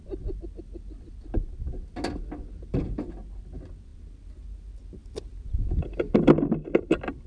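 Clicks, knocks and rattles of a dragster's cockpit safety harness and straps being handled and unbuckled, with a louder cluster of knocks a little past the middle, over a low rumble.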